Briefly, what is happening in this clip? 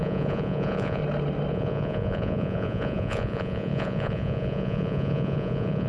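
Vehicle engine running on the move, with wind and road noise. Its pitch steps up and down several times as it speeds up and eases off, with occasional light rattles.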